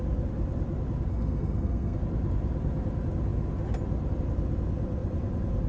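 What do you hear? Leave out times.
Steady drone of a Kenworth semi truck's engine and tyres at highway speed, heard inside the cab, with a faint steady hum over the rumble.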